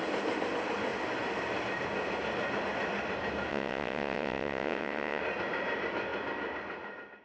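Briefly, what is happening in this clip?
Freight train passing close by.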